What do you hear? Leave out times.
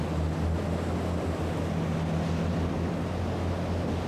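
Boat engines droning steadily over the wash of waves, with wind buffeting the microphone.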